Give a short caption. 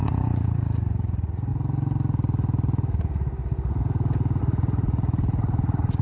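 Motorcycle engine running on the move, a steady low rumble that changes level in steps.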